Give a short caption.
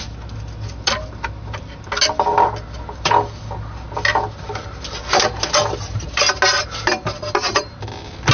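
Handling noise inside a wooden subwoofer enclosure as a woofer is worked into its mounting: irregular knocks, clicks and scrapes of the speaker and hands against the wood, over a steady low hum.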